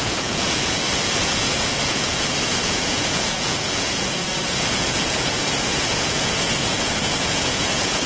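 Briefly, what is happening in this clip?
Flash-flood water pouring over a dam spillway and crashing into churning whitewater below: a loud, steady rush of water.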